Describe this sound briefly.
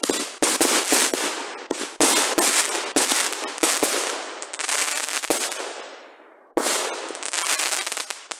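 Aerial fireworks bursting overhead.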